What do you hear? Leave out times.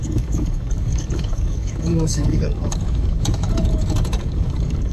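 Cabin noise in a moving vehicle on a rough dirt road: a steady low rumble of engine and tyres with small rattles and clicks throughout.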